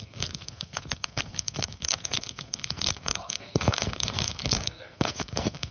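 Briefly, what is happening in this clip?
Felt-tip marker scratching across a whiteboard in short, irregular strokes as the lines of a graph are drawn.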